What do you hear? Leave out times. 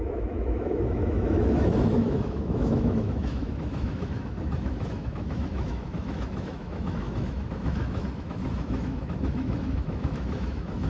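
A train running directly over a microphone lying between the rails.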